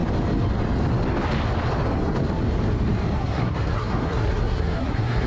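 Motor scooter on the move, its engine running steadily under heavy wind rush on the microphone.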